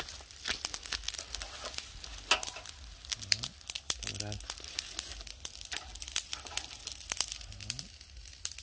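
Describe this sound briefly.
Rapid, irregular crackling and crinkling clicks from handling salt-crusted grilled tilapia on a hot charcoal grill and laying them on banana leaves.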